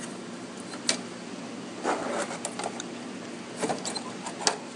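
Lid being put on an aquarium tank: a scattering of light clattering knocks and rattles, one about a second in, a cluster around two seconds and more near four and five seconds, over a steady background hum.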